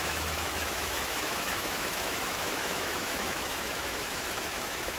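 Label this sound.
rain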